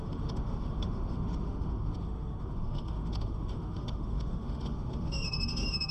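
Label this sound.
radar detector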